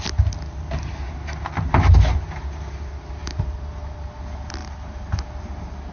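Dometic RV refrigerator door being pulled open: a dull thump about two seconds in, with a few light clicks of handling around it.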